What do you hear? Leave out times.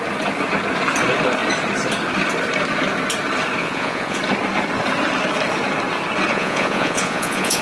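Steady, indistinct chatter of a group of people talking in a room, with no single voice standing out.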